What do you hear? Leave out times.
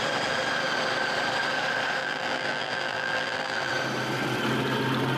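A few sharp metal clicks as a spanner tightens the brass nut of the rotating wash brush onto the lance.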